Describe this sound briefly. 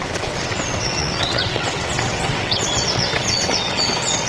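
Footsteps of many marathon runners on a paved road littered with plastic drink cups, a steady run of footfalls.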